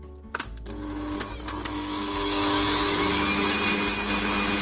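Bosch stand mixer switched on with a click about half a second in. Its motor whine rises in pitch for about two seconds as it comes up to speed, then runs steady while the beaters work thick butter-and-sugar cookie dough. Near the end there is another click and the whine starts to fall as the mixer is switched off and winds down.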